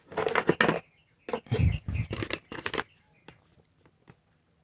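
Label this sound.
paper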